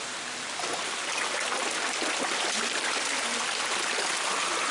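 Many koi splashing and slurping at the pond surface as they crowd together, over a steady rush of water. The splashing picks up about a second in and stays busy.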